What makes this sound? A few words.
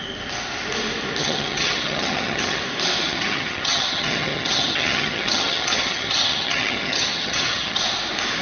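table tennis ball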